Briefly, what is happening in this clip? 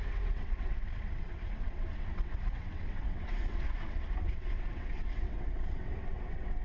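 Pickup truck's engine and drivetrain running steadily at low speed on a dirt road, heard from inside the cab as a continuous low rumble.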